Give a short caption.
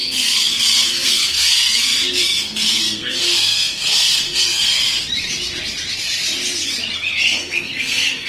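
Many small caged birds chattering and chirping at once: a dense, continuous din of high calls.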